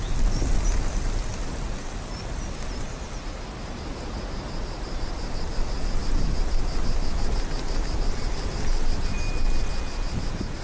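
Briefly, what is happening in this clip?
Wild birds calling over a steady outdoor hiss.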